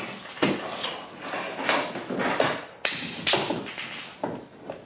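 Irregular metal knocks and clanks from a Johnson 15 hp outboard being handled and shifted on its mount, the loudest about three seconds in.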